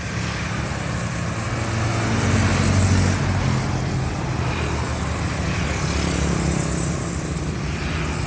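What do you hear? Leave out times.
Street traffic.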